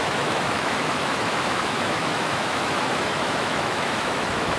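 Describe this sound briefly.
Rushing river water: a steady, loud, even hiss of fast-flowing water.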